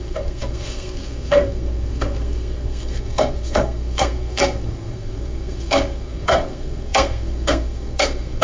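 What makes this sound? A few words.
cardboard tube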